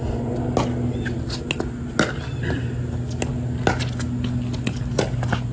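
Pickleball paddles striking a plastic pickleball in a rally: four sharp pops about a second and a half apart, with fainter ticks between them, over a low steady hum.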